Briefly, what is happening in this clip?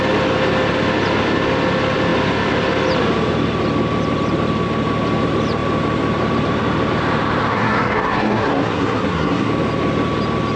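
Honda Gold Wing motorcycle engine idling steadily with a constant hum.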